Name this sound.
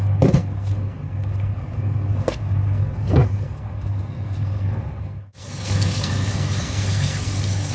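running water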